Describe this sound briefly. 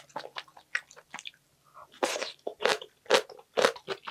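Close-miked mouth sounds of a person chewing a mouthful of spicy pork gopchang.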